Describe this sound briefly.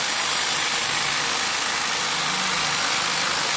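Ryota electric jigsaw, modified with a long straight cloth-cutting knife blade, running steadily as the reciprocating blade cuts down through a thick block of foam.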